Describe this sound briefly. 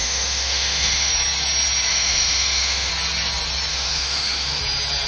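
Handheld electric drilling machine boring holes into granite.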